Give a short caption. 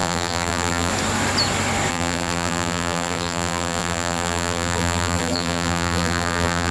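A shallow river rushing over rocks in a steady wash, with a few short high bird chirps.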